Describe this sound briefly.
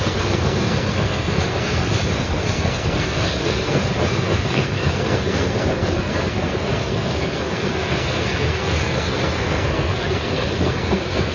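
Manifest freight train's cars rolling past steadily, the wheels giving off scattered clicks over the rails.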